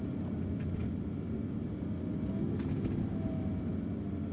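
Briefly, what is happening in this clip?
Caterpillar C13 ACERT diesel of an MCI D4500CL coach, heard from inside the coach as it drives, its pitch rising and falling.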